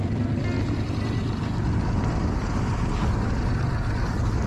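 Mercury 25 hp outboard motor running steadily, pushing the skiff along at trolling pace, with the hiss of water and wind over the boat.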